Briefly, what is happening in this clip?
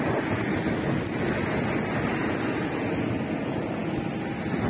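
Wind buffeting the microphone in a steady rush, over the running of heavy road-work machinery and trucks.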